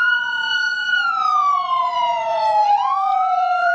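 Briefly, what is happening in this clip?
Police car siren wailing.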